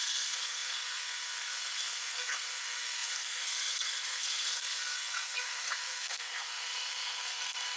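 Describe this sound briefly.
Robotic cooking station at work, its stirring arm and induction cooker heating a pot of instant noodles: a steady hiss with a few faint high tones, broken by occasional clicks.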